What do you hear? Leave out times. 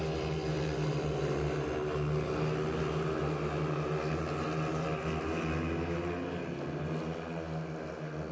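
Speedway motorcycles' 500cc single-cylinder methanol engines racing round the oval, several engine notes rising and falling as the riders throttle through the bends and down the straights.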